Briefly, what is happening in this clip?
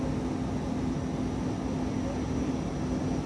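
Steady hum and air hiss of an Embraer Legacy business jet's cockpit, with one constant low tone running through it.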